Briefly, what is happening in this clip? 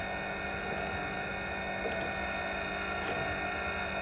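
Bemato BMT-1545-AH surface grinder running, a steady machine hum with a whine.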